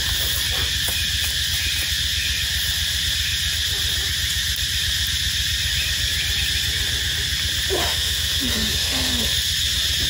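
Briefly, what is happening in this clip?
Steady outdoor ambience of an insect chorus over a low hum.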